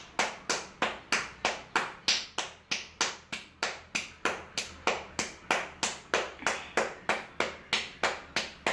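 Hands patting a pearl millet (bajra) dough rotla flat between the palms and fingertips, the traditional hand-shaping of a Gujarati millet flatbread: steady rhythmic slaps, about three a second.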